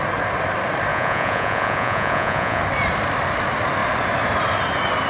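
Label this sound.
jet airliner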